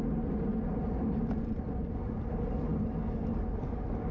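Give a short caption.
Wind rushing over the microphone of a bicycle at road-racing speed: a loud, steady rumble with a constant low hum running through it.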